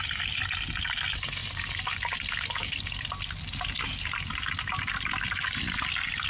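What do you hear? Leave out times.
Marinated chicken lollipops deep-frying in hot oil: a steady sizzle with many small crackles and pops.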